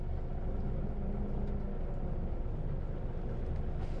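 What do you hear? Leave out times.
Scania L94UB single-deck bus under way, heard from inside the cabin: the engine drones steadily under a wash of road and body noise.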